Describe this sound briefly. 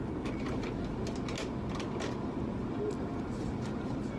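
Scattered light clicks and clinks of small bottles and instruments being handled in a tray, about half a dozen spread irregularly.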